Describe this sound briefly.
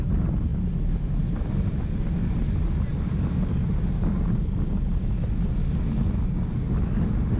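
Wind rushing over a GoPro Hero 5 Black's microphone on a moving motorbike, a steady loud low rumble.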